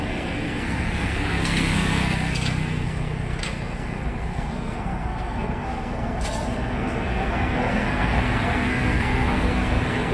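Road traffic on a two-lane highway: motorbikes and other vehicles passing with a steady low engine rumble, growing louder toward the end as a vehicle approaches.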